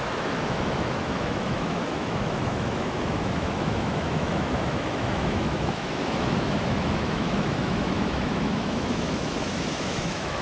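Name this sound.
waterfall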